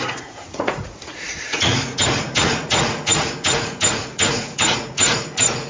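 A hammer striking a 10 mm steel rod clamped in a bench vise: a steady run of about thirteen blows, roughly three a second, each with a short metallic ring. Before them there is some irregular clatter of tools being handled.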